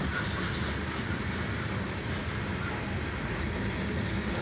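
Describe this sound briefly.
Covered grain hopper cars of a long freight train rolling past: a steady noise of steel wheels on the rails.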